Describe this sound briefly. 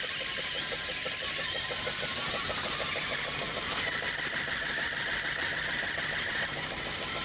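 Steam jetting from the copper nozzles of a brass Hero's engine (aeolipile) as the sphere spins.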